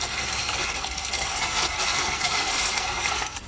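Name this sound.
sandwich wrapper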